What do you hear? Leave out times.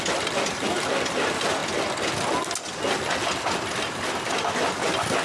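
Old stationary engines running, heard as a string of short takes.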